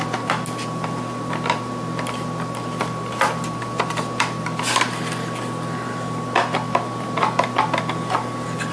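Irregular light clicks and taps of a graphics card's cooler shroud and card being handled, shifted and turned over as the shroud is worked loose, over a steady faint hum.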